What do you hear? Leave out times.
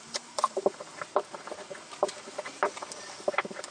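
Wooden rolling pin rolling out dough on a plastic board.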